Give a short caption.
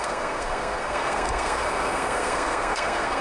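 Steady rush of a mountain creek.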